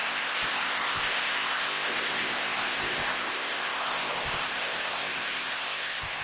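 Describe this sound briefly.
Stoke Space Hopper 2 test vehicle's rocket engine firing through a hop.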